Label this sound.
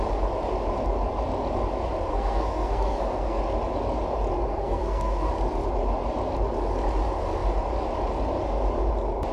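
rumble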